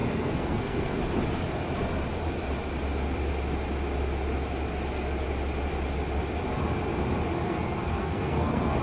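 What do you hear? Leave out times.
Inside a 2012 NABI 40-SFW transit bus on the move, heard from the rear seats: its rear-mounted Cummins ISL9 diesel running under steady cabin and road noise, with a thin steady whine.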